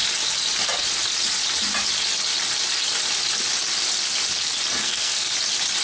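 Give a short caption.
King prawns sizzling steadily in hot olive oil in frying pans, with scattered clinks and scrapes of a fork and a spatula turning them against the pans.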